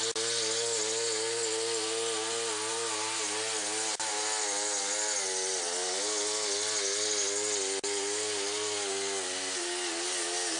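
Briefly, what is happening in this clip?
Motorcycle engine held at high revs during a burnout, one steady note that wavers slightly in pitch.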